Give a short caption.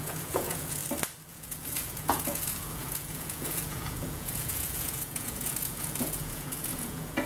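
Oil sizzling steadily in a non-stick frying pan as fried dried anchovies are tipped in and stirred through fried onions with a wooden spatula. The spatula scrapes and knocks against the pan several times.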